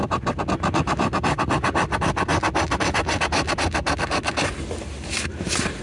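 A coin scraping the coating off a scratch-off lottery ticket in rapid back-and-forth strokes, about seven a second, for roughly four and a half seconds, then stopping. One short scrape follows near the end.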